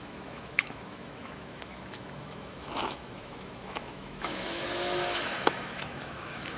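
Eating sounds: chewing, with a few sharp clicks of utensils against a bowl and a louder stretch of noise about four and a half seconds in.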